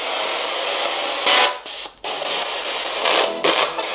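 Handheld spirit box radio sweeping through the stations: steady static hiss broken by short, louder bursts of noise about one and a half seconds in and twice near the end, with a brief dropout around two seconds.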